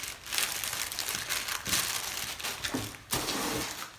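Clear plastic wrapping crinkling and rustling in irregular strokes as it is handled and pulled away, with a louder rustle about three seconds in.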